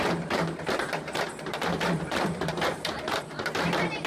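Several frame drums beaten with sticks in a fast, even rhythm, about six strokes a second, with a low ring under the strokes.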